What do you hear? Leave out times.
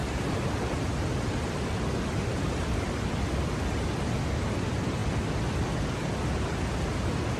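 Small waterfall pouring over rocks and crashing into the frothy pool below: a steady, loud rush of water.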